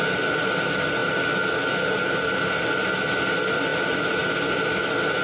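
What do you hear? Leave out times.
Electric air pump running steadily with a constant whine and airy hiss, blowing up a row of latex balloons.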